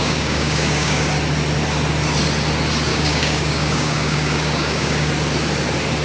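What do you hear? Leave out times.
Steady hum and running noise in an indoor RC raceway hall, with radio-controlled racing trucks running on the dirt track.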